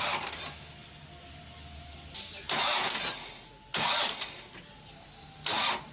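Fiat 480 tractor's diesel engine running with a steady low hum, broken by about five short, loud bursts of rushing noise.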